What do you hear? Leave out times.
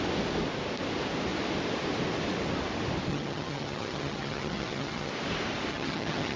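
Sea surf breaking on rocks, mixed with steady wind, and gusts buffeting the microphone.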